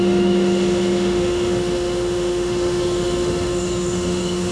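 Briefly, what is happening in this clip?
Spindle of the Lee Hyun multi wood machine running at about 5800 rpm with an 80-grit sanding disc, sanding across a flattened wood slab while the dust-collection hose draws air.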